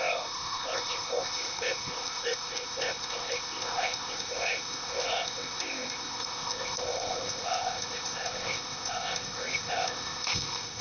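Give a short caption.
A winch runs steadily, hauling a rope test rig under load.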